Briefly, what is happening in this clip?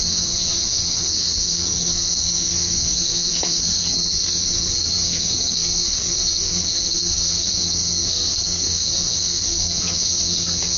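Night chorus of crickets, a steady pulsing high trill, over a low steady hum, with scattered faint clicks.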